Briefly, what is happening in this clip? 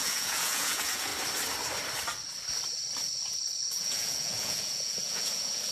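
Insects chirring in a steady high-pitched drone.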